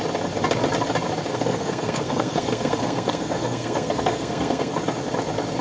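Water boiling hard in a stainless steel pot with two sealed cans in it: a steady bubbling hiss, dotted with small clicks.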